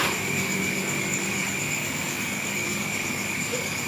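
A single short animal call that falls in pitch, right at the start, over a steady high chirring of insects.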